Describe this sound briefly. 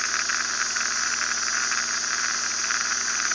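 Steady cabin noise of a Van's RV-9A light aircraft in cruise flight: engine, propeller and airflow blend into an even hiss with a faint low hum underneath.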